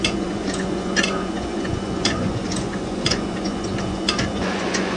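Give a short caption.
Weight-driven 3D-printed plastic pendulum clock ticking steadily.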